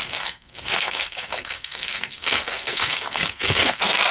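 Foil wrapper of a Magic: The Gathering booster pack crinkling and tearing as it is pulled open by hand, a rapid run of crackles with a short pause about half a second in.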